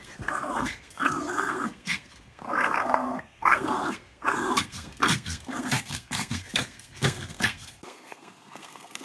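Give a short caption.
Dogs yipping, barking and growling.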